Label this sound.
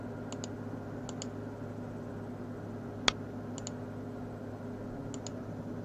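computer mouse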